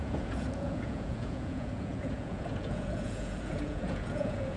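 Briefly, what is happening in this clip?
Street trams running on city track: a coupled pair of trams rolls past and pulls away, with the wheels rumbling on the rails.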